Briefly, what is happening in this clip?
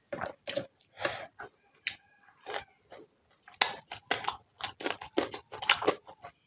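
Close-miked eating sounds of rice and prawn curry: wet chewing, lip smacks and crunchy bites in quick, irregular clicks, with two short pauses.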